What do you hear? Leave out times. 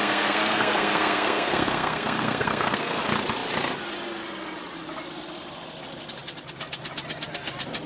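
Pulling-tractor engine running hard under load while dragging a weight-transfer sled.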